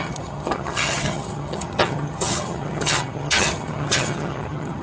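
Metal tongs raking and pushing lit charcoal briquettes across a steel fire pan, giving a series of irregular scrapes and clinks, over a steady low rumble.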